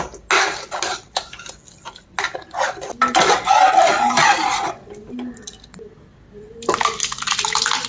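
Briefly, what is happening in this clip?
Kitchen cooking sounds around an aluminium pressure cooker and a pot of dal.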